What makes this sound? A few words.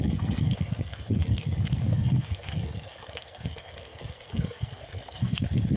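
water splashing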